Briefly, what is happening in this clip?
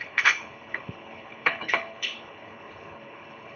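Eating utensils clinking against a bowl of noodle soup.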